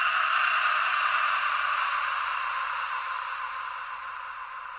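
A hiss-like noise left ringing after the band stops at the end of a heavy metal track, fading out slowly.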